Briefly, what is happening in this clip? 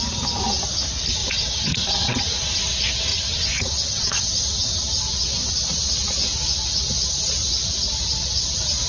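Forest ambience.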